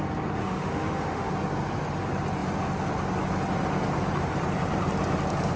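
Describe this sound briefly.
Somkid Karnchang-built rice combine harvester running with a steady drone and held whining tones, the howling sound this maker's machines are known for.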